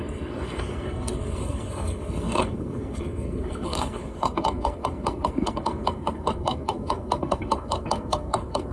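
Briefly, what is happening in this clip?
Light plastic clicks and knocks from handling an oil funnel and screwing the oil filler cap back onto the engine's filler neck.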